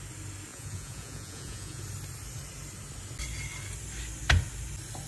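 Aloo paratha cooking in a hot frying pan, giving a steady soft sizzle. There is a light knock just after the start and a sharper knock about four seconds in.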